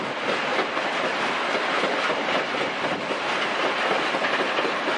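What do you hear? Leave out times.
Loaded freight train of high-sided Eaos open wagons rolling past, a steady rumbling clickety-clack of wheels over rail joints.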